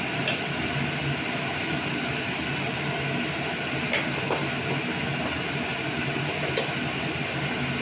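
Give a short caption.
Steady rushing noise of a lit gas stove burner under an aluminium pan of milk heating toward the boil, with a few faint clicks as loose tea leaves are shaken in.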